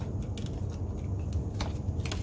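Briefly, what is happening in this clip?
Small irregular clicks and ticks of a screwdriver and hands working small Phillips screws out of a DJI Spark remote controller's plastic housing, over a steady low hum.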